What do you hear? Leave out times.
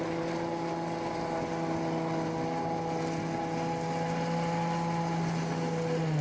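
Massey Ferguson 6480 tractor running under load, driving a trailed Claas Jaguar 75 forage harvester through the PTO as it picks up and chops grass for silage.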